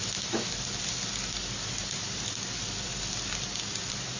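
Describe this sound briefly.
Chopped onion and garlic sizzling in a little oil in a nonstick frying pan, sautéing while a spatula stirs them, with a steady hiss and scattered small crackles.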